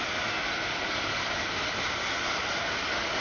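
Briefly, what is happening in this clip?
Freight train of open-top gondola cars rolling past: a steady noise of wheels on rail.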